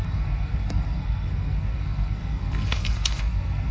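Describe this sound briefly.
Steady low background rumble.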